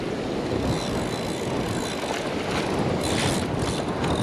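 Wind buffeting the microphone over breaking surf washing up the beach, a steady rumbling rush.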